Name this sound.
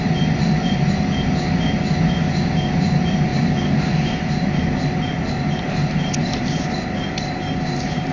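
train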